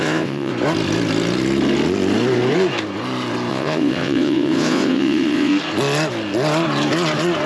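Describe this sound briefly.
Suzuki Hayabusa's inline-four motorcycle engine being ridden off-road, revving up and easing off over and over as the throttle opens and closes. Several sharp knocks sound through it.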